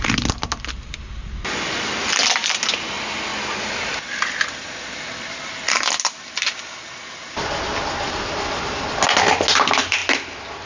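Plastic toy motorcycles cracking and crunching under a slowly rolling car tyre on concrete, in several separate bursts of sharp cracks. The longest, densest run of cracking comes near the end as the tyre runs over a white toy motorbike.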